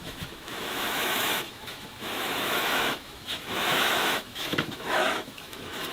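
Hands rubbing and brushing over the dry, floury crust of a large round loaf of homemade walnut bread: a series of scratchy rustles, each under a second long, then the loaf is tipped up off its wooden board near the end.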